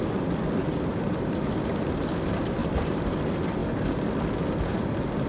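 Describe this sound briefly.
Airbus A320-family airliner's jet engines at takeoff thrust with runway rumble, heard from inside the cabin during the takeoff roll. It is a loud, steady noise with no breaks.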